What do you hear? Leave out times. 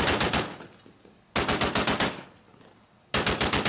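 Twin-mounted M2 Browning .50-caliber machine guns firing in short bursts, one after another.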